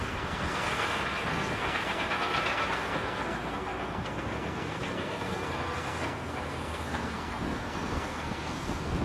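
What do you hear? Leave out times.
Large crawler bulldozer working.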